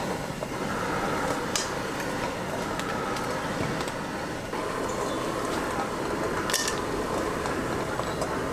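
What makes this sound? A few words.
cookware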